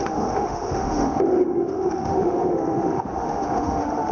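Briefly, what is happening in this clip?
Muffled underwater noise picked up by a submerged camera: a steady low rumble of moving water with wavering hum and scattered small clicks.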